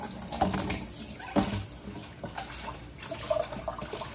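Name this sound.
kitchen tap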